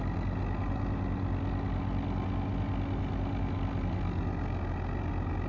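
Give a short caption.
A tractor's diesel engine running steadily with a fast, even beat as it drives a wheat thresher through a shaft, mixed with the thresher's steady whir as wheat is fed in.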